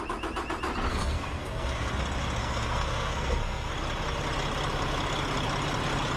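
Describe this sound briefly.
A semi-truck's diesel engine idling steadily.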